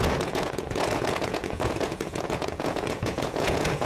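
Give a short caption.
Fireworks shells launching from the barge and bursting overhead at close range, heard from the wheelhouse of the tug pushing the barge.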